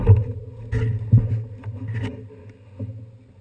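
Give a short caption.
Handling noise on a handlebar-mounted action camera in its housing as the bicycle is moved.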